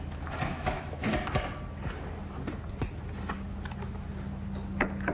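Scattered light clicks and knocks of small objects being handled, with a sharper click about four and a half seconds in, over a steady low hum.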